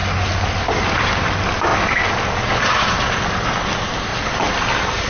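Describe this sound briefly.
Chopped vegetable pieces being pushed by hand off a metal plate into a metal kadai: a quick run of knocks and clatters as they drop onto the pan.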